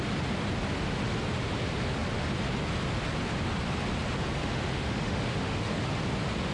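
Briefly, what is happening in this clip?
Steady, loud rush of airflow over a camera mounted outside a Grumman Tiger light aircraft in cruise, with the low drone of the aircraft's single engine and propeller underneath.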